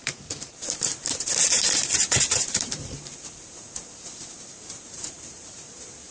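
Small paintbrush scrubbing dry pastel colour onto a miniature clay disc: a quick run of soft, scratchy strokes between about one and three seconds in, then only a few faint ticks.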